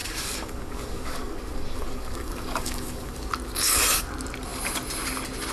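A bite into a burrito, close to the microphone, about three and a half seconds in, followed by quiet chewing. Before it, soft scattered crackles as the burrito is handled.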